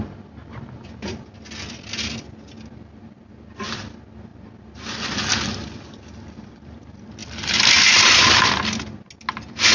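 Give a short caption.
Dry broken leaves rubbed and shaken in a metal mesh sieve over a plastic tub, a dry crackling rustle.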